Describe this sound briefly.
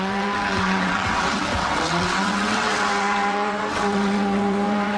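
Westfield kit car's engine revving hard, its pitch rising, holding and dropping over and over, with the rear tyres squealing as the car spins doughnuts in clouds of tyre smoke.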